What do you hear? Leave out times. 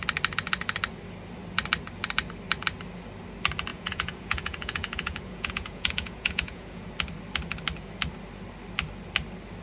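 Typing on a GEONWORKS F1-8X V2 custom mechanical keyboard with factory-lubed Diamond Avalon switches on an aluminum plate and GMK keycaps, with no added dampening. Fast runs of keystrokes come in bursts.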